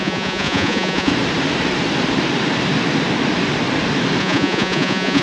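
Steady, even hiss of wind and surf.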